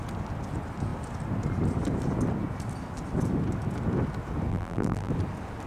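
Wind buffeting the camera microphone, an uneven low rumble that swells about a second in and eases near the end, with scattered faint ticks over it.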